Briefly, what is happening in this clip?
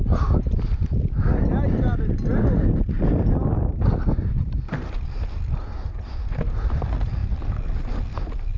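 Mountain bike ridden fast down a rough dirt and rock trail, heard from a helmet camera. Wind rumbles steadily on the microphone, and the tyres and frame clatter and knock over rocks and bumps.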